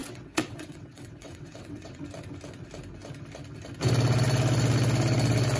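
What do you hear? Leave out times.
Consew 2206RB-14-7-DD direct-drive walking-foot lockstitch sewing machine stitching through thick, layered fabric.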